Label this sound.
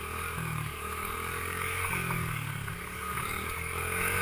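dirt bike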